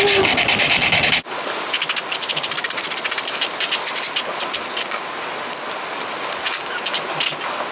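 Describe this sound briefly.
Mini 4-way nail buffer block rubbed back and forth over a fingernail in bursts of quick scratchy strokes with short pauses, smoothing down a Crazy Glue nail patch.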